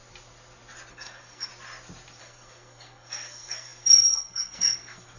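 A frightened miniature Australian shepherd panting and giving thin, high-pitched whines, the loudest a couple of sharp cries between three and a half and four and a half seconds in. Under it runs the steady hum of electric pet clippers held against her coat.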